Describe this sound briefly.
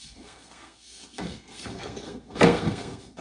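Plastic baby play-yard panels rattling and shifting as a baby grabs and pulls on them.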